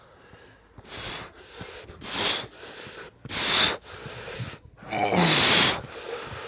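A man breathing hard in short, sharp breaths, about one a second, with a longer, strained breath carrying some voice about five seconds in.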